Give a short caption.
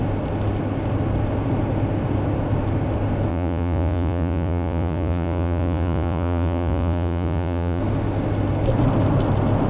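Steady road and engine noise inside the cabin of a Nissan GT-R R35 cruising on an expressway, with a constant low hum.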